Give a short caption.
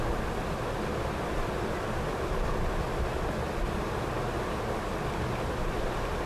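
Steady rushing background noise, like an open microphone's hiss.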